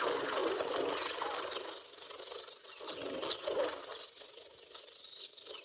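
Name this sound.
bird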